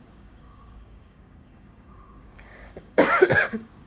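A woman coughs once, loudly, about three seconds in, after a few seconds of quiet room tone.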